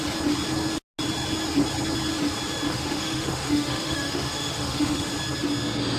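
Creality Ender-3 3D printer running a print: its motors whine in a pitch that wavers as the print head moves, over a steady fan hiss. The sound cuts out briefly twice, right at the start and again about half a second in.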